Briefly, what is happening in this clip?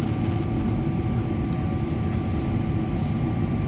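Airliner cabin noise in flight: a loud, steady, low roar of engines and rushing air, heard from inside the cabin, with two faint steady tones above it.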